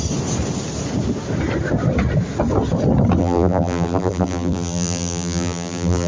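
Wind buffeting the microphone and the rush of water from a boat under way, a steady noisy rumble.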